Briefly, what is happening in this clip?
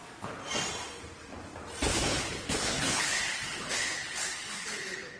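Gym sounds in a large room: people talking, with several heavy thuds of barbells and rubber bumper plates on the floor.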